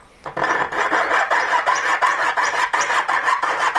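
Jeweller's piercing saw cutting through a brass rod in quick, even back-and-forth rasping strokes, starting about half a second in after a few light clicks.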